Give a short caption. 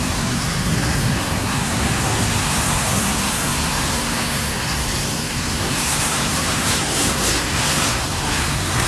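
Self-serve car wash pressure wand spraying spot-free rinse water onto a car's body panels: a steady hiss of the water jet.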